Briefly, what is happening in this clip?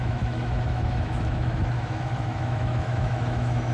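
Fire trucks idling in the station bay as the overhead door rolls open.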